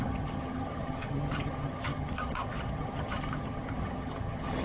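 Light, irregular taps and ticks on a paper sheet strewn with iron filings, as the filings are jostled into field-line patterns over two bar magnets. A faint steady hum lies underneath.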